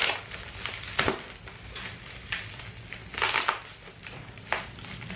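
Scissors snipping into a brown parcel wrapping and the wrapping being torn and pulled open, in irregular crinkly rustles. There is a sharp snip about a second in and a longer tearing rustle past the middle.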